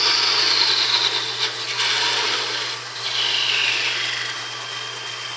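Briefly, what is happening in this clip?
Wood lathe running with a parting tool cutting into a small spinning walnut piece to part it off.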